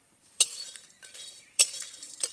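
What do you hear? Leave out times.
A flat metal spatula scraping and clinking around a dry metal kadai as it stirs whole spices being dry-roasted on low heat.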